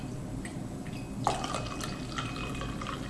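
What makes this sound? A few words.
wine pouring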